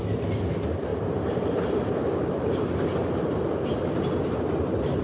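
A steady rumbling background noise, with a few faint clicks of plastic toy trucks being handled.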